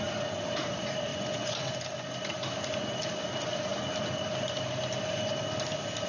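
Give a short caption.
A steady mechanical hum with a high whine runs throughout. Scattered sharp metallic clicks and taps come from hand tools on the motorcycle's engine casing and bolts.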